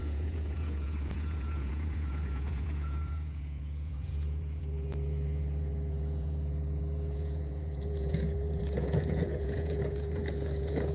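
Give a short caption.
John Deere compact excavator's diesel engine running steadily.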